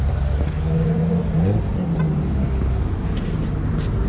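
BMW E24 6 Series coupe's straight-six engine running as the car pulls away at low speed, with a brief rise in revs about one and a half seconds in.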